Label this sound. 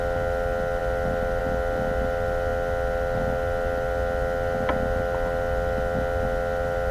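electrical hum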